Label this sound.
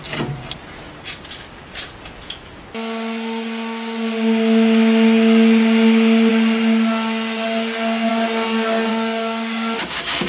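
sander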